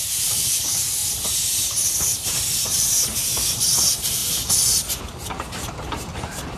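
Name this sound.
steam locomotive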